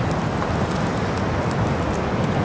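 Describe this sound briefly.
Food cooking over a fire-pit grill: a steady sizzling hiss with scattered sharp crackles and pops.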